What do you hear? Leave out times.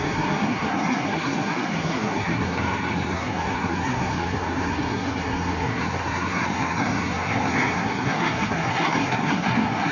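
Diesel engines of heavy mobile cranes running steadily while lifting concrete bridge girders.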